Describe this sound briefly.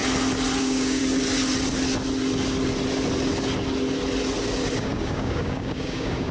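Union Pacific Big Boy 4014 steam locomotive's chime whistle blowing a long chord as it nears the crossing.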